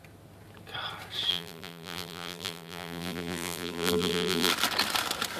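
Potato chip bag crinkling over and over as a hand rummages inside it for chips, starting about half a second in. A short vocal sound comes partway through.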